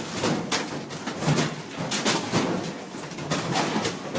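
Office fittings rattling and clattering as a strong earthquake shakes the building: irregular knocks and rattles, several a second.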